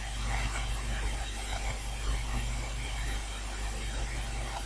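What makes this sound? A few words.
keyboard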